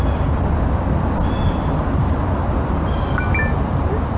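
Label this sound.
insects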